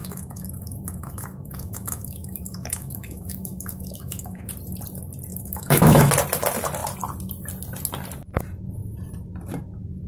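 Water dripping and trickling from a filling tube into a PET bottle hung from a 3D-printed PLA truss, over a low steady hum. About five and a half seconds in, a loud crash and splash, the loudest sound here, as the truss gives way under the load and the bottle drops; a single sharp knock follows a few seconds later.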